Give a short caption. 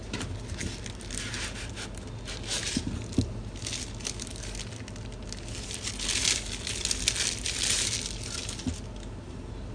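Cardboard box and paper packaging being handled.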